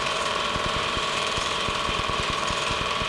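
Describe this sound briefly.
Film projector running: a steady mechanical whir with a fast, even clatter from the film transport, heard through a home-movie transfer.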